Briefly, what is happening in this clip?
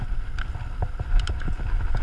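A downhill mountain bike running over a rough dirt-and-rock trail, heard from a chest-mounted GoPro: a steady low rumble of tyres and wind with frequent knocks and rattles from the bike over bumps.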